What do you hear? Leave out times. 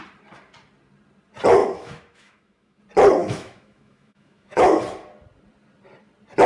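Pit bull-type dog barking at a spinning light-up fidget spinner held in front of it.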